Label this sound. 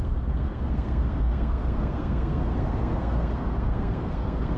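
traffic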